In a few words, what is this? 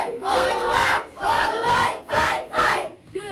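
children chanting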